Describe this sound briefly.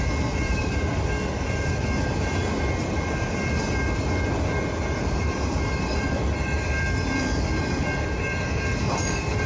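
CN autorack freight cars rolling steadily past at a level crossing: a continuous rumble and clatter of wheels on rail, with a few sharp clicks and steady high-pitched tones ringing over it.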